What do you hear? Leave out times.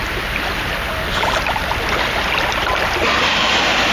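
Water lapping and washing gently around a kayak's hull in the shallows.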